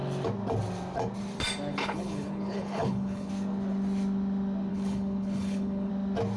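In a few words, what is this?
brick machine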